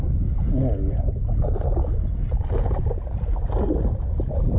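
Wind rumbling on the microphone, with water splashing as a small bass is reeled in to the boat on a spinning rod and reel.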